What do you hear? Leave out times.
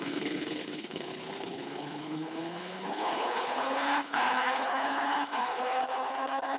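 Yamaha Banshee's twin-cylinder two-stroke engine on aftermarket T6 pipes accelerating hard, its crisp, buzzy note climbing in pitch and holding high with two brief breaks.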